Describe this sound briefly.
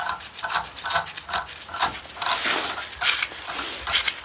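A 1/2-13 bottoming tap being worked back out of a freshly threaded hole in a steam-engine cylinder casting, giving a run of small clicks and scrapes.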